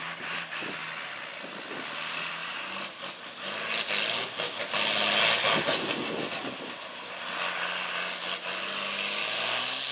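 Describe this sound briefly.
John Deere farm tractor's diesel engine pulling a weight-transfer sled.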